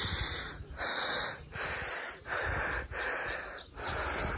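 A person breathing hard close to the microphone, a quick run of about six heavy breaths in and out, each under a second: out of breath after climbing to a high mountain top.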